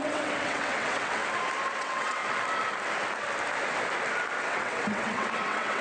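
Crowd applauding steadily, with a few short calls over the clapping.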